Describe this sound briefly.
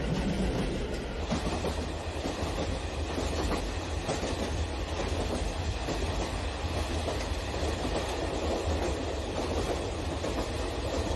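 Electric model trains running on plastic track.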